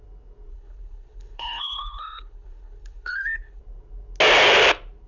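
Handheld walkie-talkie beeps: a rising four-note tone sequence, then a quicker three-note rising chirp. About four seconds in comes a loud half-second burst of radio static hiss.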